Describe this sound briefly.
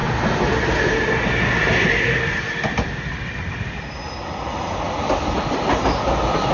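Electric trains running past a station platform. A commuter train moves along the platform first.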